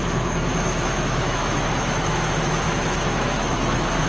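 Snowblower's four-cylinder D245 diesel engine running steadily at an even speed.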